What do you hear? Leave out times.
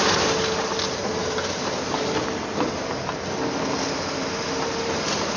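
Liebherr R 946 excavator's diesel engine running steadily, with scattered bangs and scrapes of demolition work.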